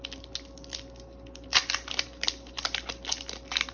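A foil Pokémon TCG booster pack wrapper is torn open and crinkled by hand: a run of irregular crackles, with one sharp, loud crinkle a little under two seconds in.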